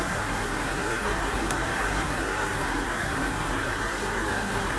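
Steady background hiss with a low electrical hum, the room tone of the recording, and one faint tick about two seconds in.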